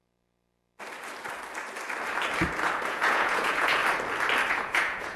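Legislators applauding. The applause cuts in abruptly about half a second in and builds.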